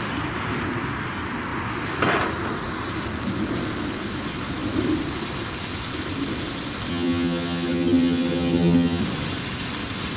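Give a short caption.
Jorge JF02 blue Category F1 firework fountain burning: a steady rushing hiss of spraying sparks.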